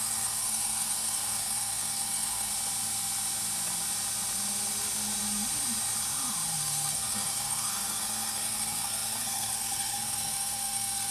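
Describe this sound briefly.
Ortur Laser Master 3 laser engraver running an engraving job: the stepper motors of the gantry and the laser module's fan give a steady whine with a regular ticking as the head moves back and forth.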